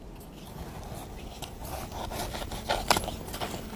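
An Old Hickory knife scraping and prying white coconut meat away from the inside of a split coconut shell. It makes quiet, irregular scrapes and small clicks that grow louder after about the first second.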